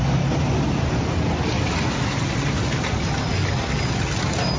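Steady low rumble of busy street noise, like passing traffic, with a couple of faint clicks about four and a half seconds in.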